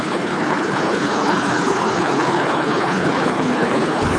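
Steady city street traffic noise, a continuous wash of engines and tyres, with a low rumble coming in near the end.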